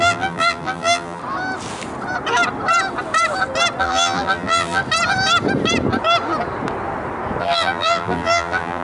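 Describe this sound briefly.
Canada geese honking.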